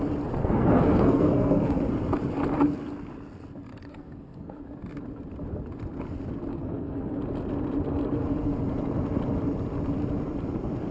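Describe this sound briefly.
Specialized Enduro 29er mountain bike ridden along dirt singletrack: a steady rush of wind and tyre-and-trail noise with the bike rattling over the ground and a few sharp knocks.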